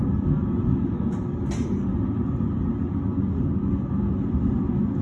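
Steady low roar of a glass furnace's burners in a glassworks, with a couple of faint clicks about one to one and a half seconds in.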